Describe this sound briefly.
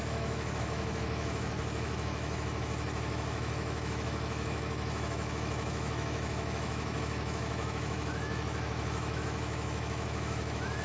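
Mobile car-shell baler's power unit running steadily, giving a constant low machine drone with no crushing or impacts.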